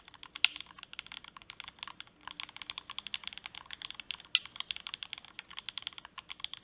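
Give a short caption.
Steady typing on a custom 60% HHKB-layout mechanical keyboard, a KBDFans D60 with C3 Equalz Tangerine linear switches on an FR4 plate and GMK ABS doubleshot keycaps.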